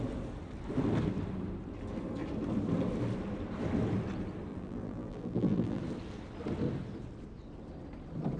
Taplow. Bridge over the Thames.
Rowers on the River Thames passing under the railway bridge (The brick bridge was designed by Isambard Kingdom Brunel and is commonly referred to as 'The Sounding Arch' due to its' distinctive echo).
Taplow, Buckinghamshire, UK, 5 March